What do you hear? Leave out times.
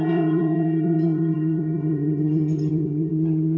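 Large church bell swinging a volteo.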